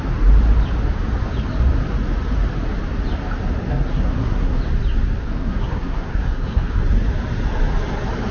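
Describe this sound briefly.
Street ambience of low, steady traffic rumble.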